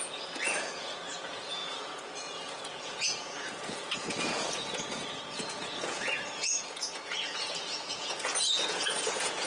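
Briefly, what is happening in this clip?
Java sparrows in an aviary giving short, sharp chirps and clicks at irregular intervals.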